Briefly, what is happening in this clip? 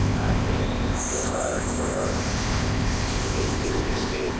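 Bus engine running steadily under way, with continuous road and traffic noise, heard from the upper deck of a double-decker bus.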